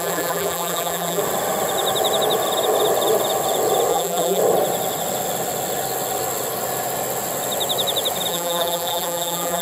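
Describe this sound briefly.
Insects chirping in a rice field: a steady high-pitched trill throughout.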